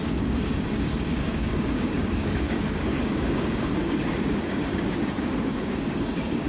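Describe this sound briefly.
Union Pacific freight train's cars rolling past in a steady, continuous rumble, with wheels clattering over the rails.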